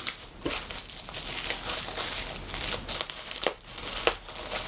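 Plastic bubble wrap crinkling and rustling as it is slit with a box cutter and pulled open by hand, with a few sharp clicks along the way.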